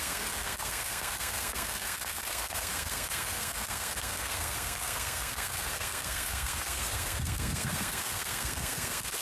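Steady rain falling, an even hiss with scattered faint drop ticks. A brief low rumble comes about three quarters of the way through.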